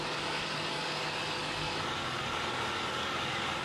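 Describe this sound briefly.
Olive-oil mill centrifuge machinery running steadily while separating avocado oil: a loud, continuous machine whir whose pitch and mix shift suddenly a few times.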